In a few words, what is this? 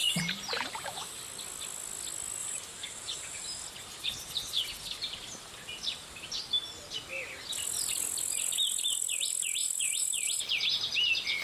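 insects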